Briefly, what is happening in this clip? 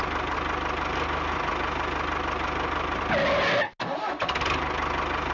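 Small toy motor running.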